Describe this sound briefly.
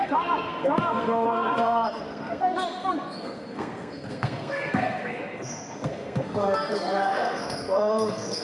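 A basketball game in a gym that echoes: the ball dribbles on the hardwood floor, sneakers squeak in short high chirps, and players and spectators shout and call out all the way through.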